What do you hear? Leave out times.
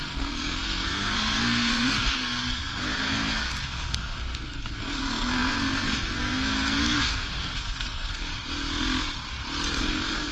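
Off-road rally motorcycle engine pulling along a dirt trail, revving up and down again and again as the rider works the throttle. A few sharp knocks from the bike or trail sound along the way.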